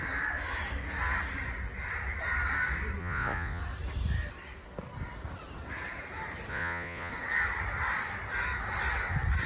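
Crows cawing over and over, the calls following closely on one another, with a short lull about four and a half seconds in.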